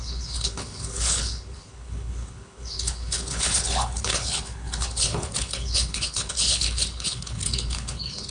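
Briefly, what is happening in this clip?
Dry leaf rustling and scraping on the floor, crackling in short irregular bursts as it is waved about and swatted by kittens.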